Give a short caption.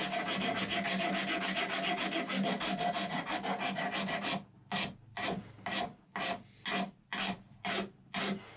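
A rasp filing down the thick base of a raw horn.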